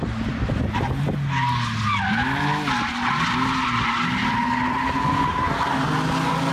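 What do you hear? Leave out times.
Drift cars sliding through a corner at full throttle, their engines revving hard up and down over and over, with tyres squealing and skidding. At times two cars run in tandem.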